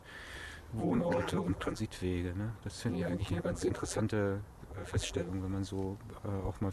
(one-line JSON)
{"title": "Zonierung des Raums, 31.10.2009", "description": "Die drei - traditionellen - Zonen des Raums werden angesichts einer Brache beschrieben, die von einem Trockenrasen in eine Motorenfabrik verwandelt wird.", "latitude": "53.52", "longitude": "9.98", "altitude": "1", "timezone": "Europe/Berlin"}